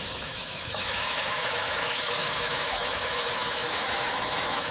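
Kitchen tap running water into a cup, a steady rush that starts about a second in after a click.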